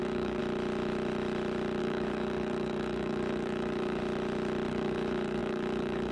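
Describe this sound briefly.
Audio rendering of the Crab pulsar's signal.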